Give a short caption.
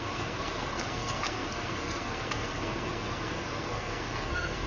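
Wind buffeting the camera microphone: a steady low rumble.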